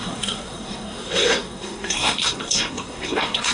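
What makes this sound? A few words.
utensils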